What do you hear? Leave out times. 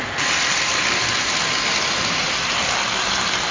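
Model train running on a layout over the steady background noise of an exhibition hall.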